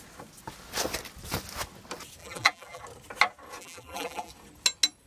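Hand ratchet with a socket on a long extension, clicking and scraping in irregular strokes as it loosens a bolt on the track loader's undercarriage. Two sharp metal clicks come a little after four and a half seconds in.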